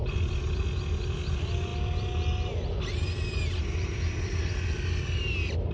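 Radio-controlled excavator working, its electric motors whining and rising and falling in pitch as the arm moves, over a steady low rumble.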